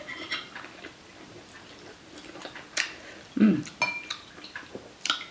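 A metal spoon and fork clicking and scraping against dishes, a few light, sparse clinks, one ringing briefly about four seconds in. A brief vocal murmur from the eater a little past halfway.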